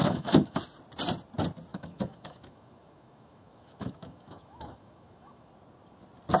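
Dog collar tags jingling with light clicks in three short bursts as the dogs move about: one near the start, a shorter one about halfway, and one near the end.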